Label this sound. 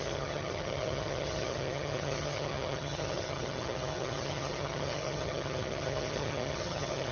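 spray can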